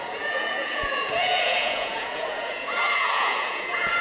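Live volleyball rally in a gym hall: players and spectators calling and shouting, with the sharp smack of a ball being hit about a second in.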